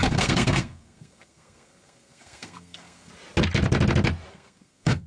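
Brass doorknob rattled hard and fast in two bursts, one at the start and one about three and a half seconds in, with a short high squeal over the first burst. A single thump comes near the end.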